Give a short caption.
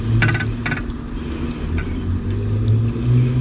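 Crumbed fish pieces frying in hot oil and butter in a pan, with faint crackling sizzle over a steady low hum and intermittent low rumbling.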